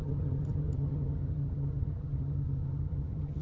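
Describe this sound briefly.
A car driving: steady low road and engine rumble.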